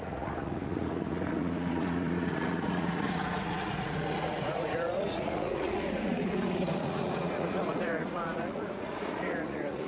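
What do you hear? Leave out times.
Aircraft flying low overhead.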